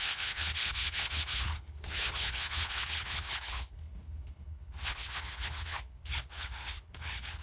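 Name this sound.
scrubbing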